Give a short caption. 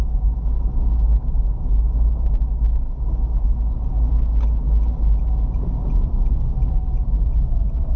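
Car being driven, heard from inside the cabin: a steady low rumble of engine and road noise. Faint engine tones rise and fall now and then as the car speeds up and slows.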